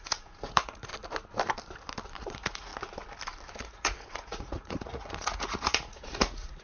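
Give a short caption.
Packing tape being slit and ripped off a large cardboard box, and the cardboard flaps being pulled open.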